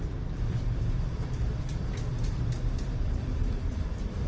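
Steady low rumble of background noise, with a few faint light clicks between about two and three seconds in.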